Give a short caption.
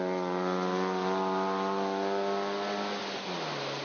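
Hillclimb race car engine running hard at high revs.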